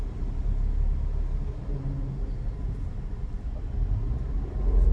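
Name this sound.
vehicle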